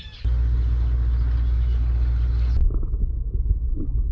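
Muffled underwater camera sound: a steady low water rumble that starts suddenly, then turns duller about two and a half seconds in, with soft irregular knocks.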